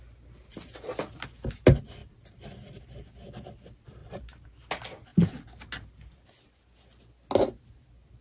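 Sparse handling sounds at a craft table: faint rustling with a few soft knocks and clicks, the loudest a little over one and a half seconds in, as ribbon is pressed onto a cardboard sign and a hot glue gun is used and put down.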